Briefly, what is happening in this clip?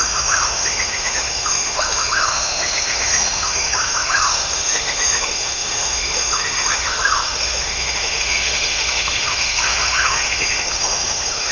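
Tropical forest ambience: a steady high-pitched drone, like insects.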